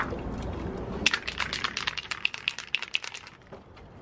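Aerosol can of plastic primer being shaken, its mixing ball rattling in quick clicks, about six a second, starting a little over a second in.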